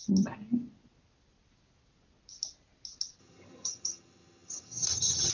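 Light, sparse clicks at a computer, mostly in close pairs a second or so apart, as text is entered on a slide; a sharper click and a brief low hum come near the end.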